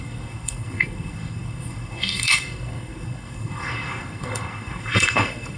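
Metal parts of an FX Maverick PCP air rifle's action being handled and fitted back together: faint rustling and small clicks, with one sharp metallic click about two and a half seconds in and another pair of clicks near the end.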